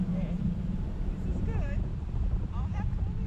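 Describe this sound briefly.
Steady low rumble of wind buffeting the microphone while parasailing, with short stretches of indistinct voices scattered through it.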